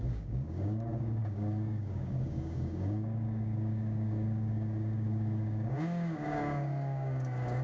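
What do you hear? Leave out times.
Race car engine heard from inside the cabin.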